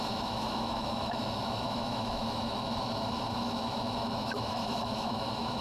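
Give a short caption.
Steady hiss of a portable propane heater running in a small enclosed shack, over a low hum.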